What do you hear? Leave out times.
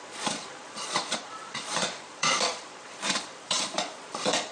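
Metal pastry blender chopping down into a mixing bowl of flour.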